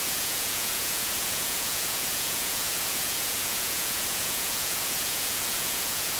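Steady white-noise static hiss, like an untuned television, even in level and strongest in the high range.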